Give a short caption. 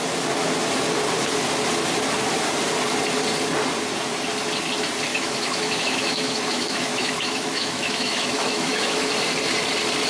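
Whole flying fish deep-frying in a wok of hot oil: steady, vigorous sizzling and bubbling, with hot oil ladled and poured over the fish.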